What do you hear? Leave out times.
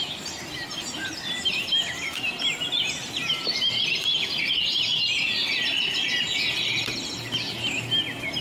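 Many small birds chirping and twittering in a steady, busy chorus.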